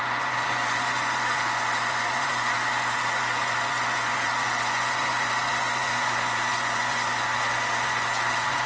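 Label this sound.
lathe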